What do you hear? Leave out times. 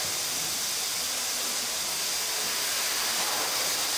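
Percussion ensemble holding a steady, high hissing wash of sound, rain-like.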